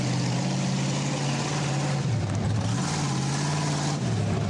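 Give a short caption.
Engine of a large mud-bogging 4x4 truck on oversized tyres, revving hard under load as it drives through the mud pit.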